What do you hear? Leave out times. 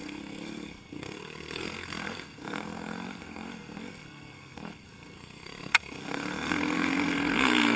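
Dirt bike engine running under changing throttle while riding a rough trail, heard from a helmet camera, with clatter and scraping of the bike over the ground.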